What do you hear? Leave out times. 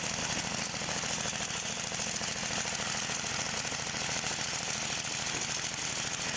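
Small gas engine on a homemade motorized sled running steadily, driving a tire-chained front wheel that pulls the sled across snowy ice.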